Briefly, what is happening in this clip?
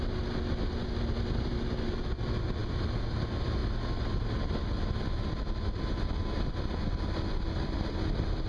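Yamaha FJR1300's inline-four engine running at a steady highway cruise under a continuous rush of wind and road noise.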